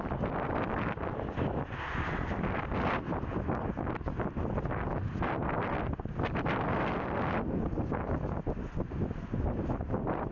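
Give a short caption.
Loud, gusting wind noise buffeting the microphone.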